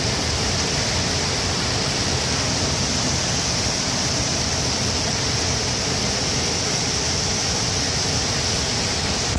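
Heavy rain falling in a steady, even hiss. A single sharp click near the end.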